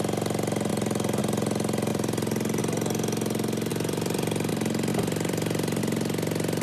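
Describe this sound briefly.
Small scooter engine idling steadily with a fast, even chugging beat.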